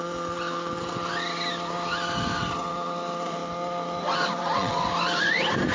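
Radio-controlled monster truck's motor whining steadily as it drives over packed snow, rising in pitch and getting louder as it speeds up near the end.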